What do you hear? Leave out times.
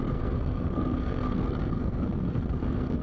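A vehicle cruising at steady highway speed: an engine drone that holds one pitch throughout, under heavy wind rumble on the microphone.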